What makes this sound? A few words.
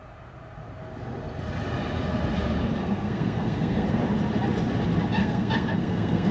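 freight train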